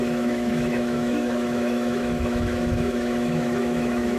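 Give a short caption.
Electric drive motor of a large mirror-grinding turntable running at a constant speed: a steady hum that holds one pitch.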